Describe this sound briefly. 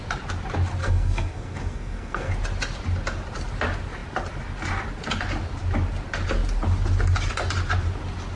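Hard plastic clicking, knocking and rubbing as a Shark Rocket cordless vacuum's brush-head housing is handled and worked apart by hand, with many irregular sharp clicks over a low rumble of handling.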